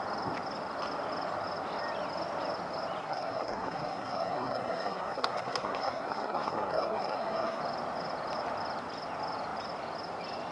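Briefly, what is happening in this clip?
Crickets chirping in a steady, even, high pulse.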